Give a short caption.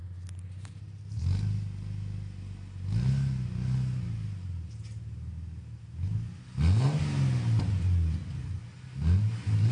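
Ford Falcon BA wagon's 4.0-litre inline-six running through a 2.5-inch sports catback exhaust: idling.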